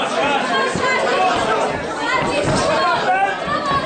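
Boxing-match spectators talking and calling out, many voices overlapping in a busy, steady chatter.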